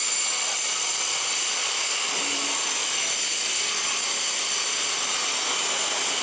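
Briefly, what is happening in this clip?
Enclosed CNC aluminium drilling and milling machine running, its high-speed spindle giving a steady high whine over an even hiss.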